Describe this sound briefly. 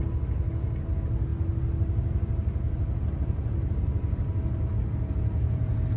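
Cab-interior sound of a Kenworth W900L heavy-haul tractor's diesel engine and drivetrain while driving: a loud, steady low rumble.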